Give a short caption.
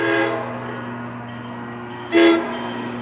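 New Jersey Transit train's horn sounding for a grade crossing as the train approaches.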